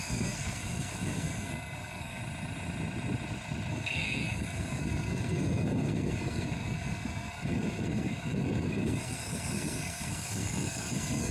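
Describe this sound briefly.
Electric motors of a radio-controlled model excavator whining as it digs, swings and dumps soil. The high whine stops and starts again with each movement of the arm and turntable, over a steady low rumble.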